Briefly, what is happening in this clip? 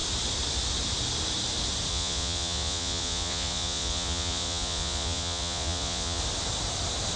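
Steady, dense chorus of summer insects buzzing without a break, with a low rumble underneath.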